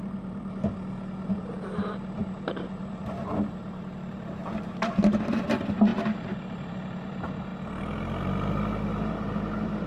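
JCB backhoe loader's diesel engine running steadily, with a cluster of sharp knocks and clatter around the middle. About two-thirds of the way through the engine revs up and runs louder and heavier as the loader moves.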